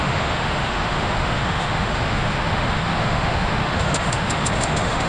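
Surf on a sandy beach: a steady rush of small waves breaking and washing in. Near the end, a quick run of faint high ticks.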